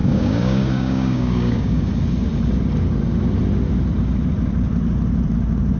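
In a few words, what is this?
ATV engine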